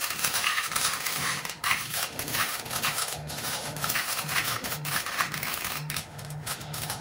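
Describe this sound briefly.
Two 3x3 Rubik's cubes being turned fast by hand: a dense, continuous run of plastic clicking and clacking as the layers rotate, played back sped up.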